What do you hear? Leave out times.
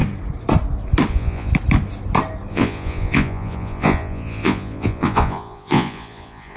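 Tennis ball being rallied.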